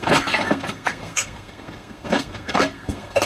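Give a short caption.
A cloth wiping and rubbing a glossy kitchen countertop, giving an irregular string of short scrubbing swishes and squeaks.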